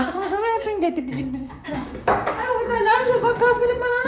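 A woman's voice, laughing and exclaiming without clear words, with a short knock about two seconds in.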